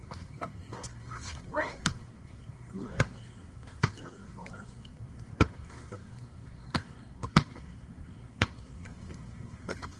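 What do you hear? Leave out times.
A basketball bouncing on an outdoor concrete court as a player dribbles.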